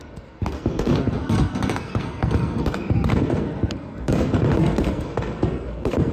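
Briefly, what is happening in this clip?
Firecrackers packed inside a burning Ravan effigy going off in rapid, irregular bangs and cracks.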